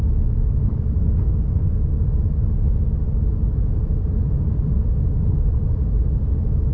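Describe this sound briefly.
Inside a moving S-Bahn electric train's passenger coach: a steady low rumble of the wheels on the rails, with a constant hum over it.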